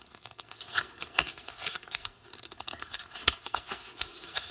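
Paper-card packaging of a memory card being torn and crinkled open by hand: irregular crackling with small snaps, one a little louder about three and a half seconds in.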